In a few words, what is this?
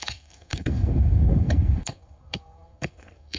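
digging tool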